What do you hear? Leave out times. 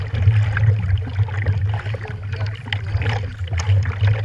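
Small waves sloshing and lapping against a stand-up jet ski's hull and a camera at the waterline, uneven and continuous, over a steady low rumble.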